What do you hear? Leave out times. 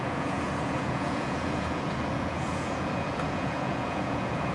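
Steady room tone: a constant low hum and hiss with no distinct events.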